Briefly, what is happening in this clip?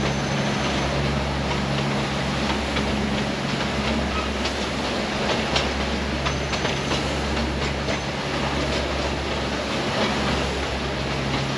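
Narrow-gauge Neral–Matheran toy train running, heard from a carriage window: a steady rumble and rattle of wheels on the rails.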